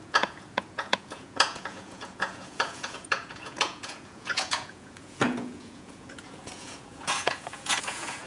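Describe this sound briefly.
Irregular small clicks and clinks of a hand tool working a bolt loose at the top of an oil-filled heater's plastic control housing.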